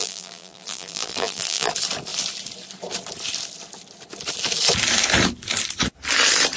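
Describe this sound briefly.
Hands squeezing and pressing floam (foam-bead slime) and glossy slime, making crackling, crunching squishes in repeated strokes.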